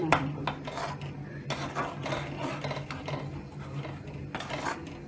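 A long spoon stirring a thick, wet masala paste in a metal pot: short scrapes along the pot's bottom and sides, with a few sharp clinks where the spoon knocks the metal.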